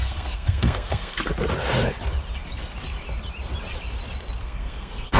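Bundles of freshly cut grass stems rustling as they are handled and laid in a car trunk, over an uneven low rumble. A louder burst of noise starts suddenly near the end.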